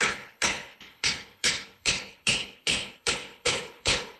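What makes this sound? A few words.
hammer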